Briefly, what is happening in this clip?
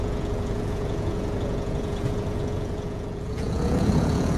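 City transit bus settling to an idle with a low engine rumble and a steady whine.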